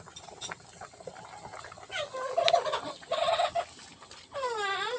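An animal calling: three pitched calls that rise and fall, the last and longest near the end.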